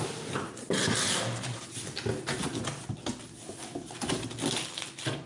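Cardboard shipping box being opened and its contents handled: flaps scraping and rustling, with the loudest scrape about a second in and smaller knocks and rustles after it.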